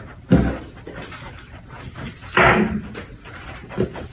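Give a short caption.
Desk handling sounds while drawing: a handful of short knocks and rubs.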